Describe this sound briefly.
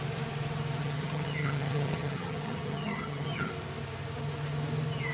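A swarm of Fusco stingless bees (Tetragonula fuscobalteata) buzzing steadily around their opened hive box: an agitated colony defending the nest while the brood is being lifted out.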